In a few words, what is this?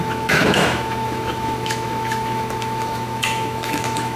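shell peeling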